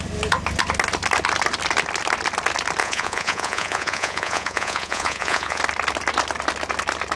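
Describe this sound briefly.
A crowd applauding, a dense patter of many hands clapping over a low steady rumble.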